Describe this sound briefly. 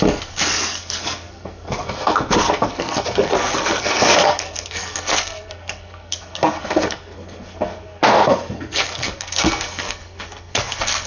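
Foil-wrapped Panini Prizm football card packs crinkling and rustling as they are handled and pulled from the cardboard hobby box.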